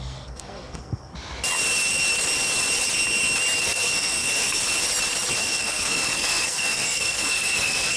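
Dremel 4300 rotary tool on a flex shaft, fitted with a small sanding disc, switching on about two seconds in and running at a steady high-pitched whine while sanding wood.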